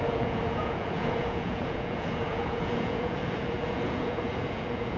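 Freight train running past on the railway line: steady train noise with a constant hum through it.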